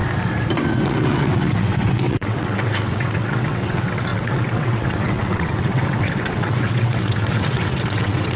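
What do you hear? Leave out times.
Spiced curry gravy simmering and bubbling in a wok with a steady fine crackle.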